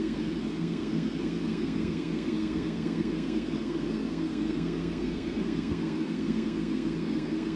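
Steady low hum with a faint hiss and no distinct events: background room tone.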